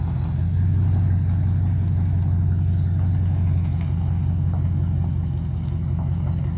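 Pickup truck engine idling steadily with a low, even hum. It cuts off sharply near the end.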